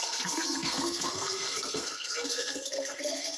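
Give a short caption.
Water poured from a glass bottle into a tall cylindrical vase.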